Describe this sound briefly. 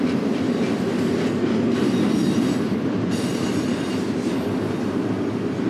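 BNSF freight train rolling steadily past with a continuous rumble of steel wheels on rail. Short high-pitched wheel squeals come and go a few times.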